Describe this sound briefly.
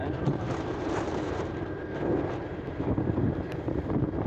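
Motorcycle ride: wind rushing over the microphone, with the bike's engine running underneath, steady throughout.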